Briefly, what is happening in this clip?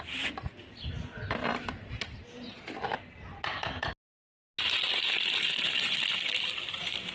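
A metal spoon scraping and stirring rice in a metal pot.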